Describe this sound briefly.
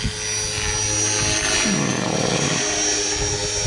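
Align T-Rex 450 electric RC helicopter in flight, its rotor and motor running with a steady whine.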